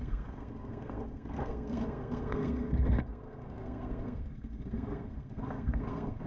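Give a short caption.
Off-road vehicle engines running and revving as a Polaris RZR side-by-side and ATVs churn through a deep mud hole.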